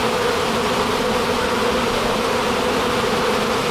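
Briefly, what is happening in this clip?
Steady buzzing hum of a large honey bee colony stirred up while it is cut out of a wall void.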